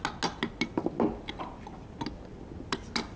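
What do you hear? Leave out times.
Light metallic clicks, taps and clinks from a Honda RA100E V10 piston, connecting rod and small hand tool being handled and worked apart on a bench.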